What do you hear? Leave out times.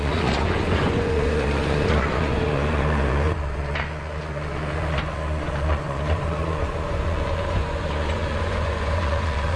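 Bobcat compact track loader's diesel engine running steadily under load while it pushes snow with a plow. A faint higher whine sits above the engine and breaks off now and then, and there are a few short knocks.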